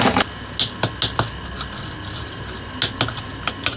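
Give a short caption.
Irregular light clicks and taps from a small plastic-cased DPS5005 power supply module being handled.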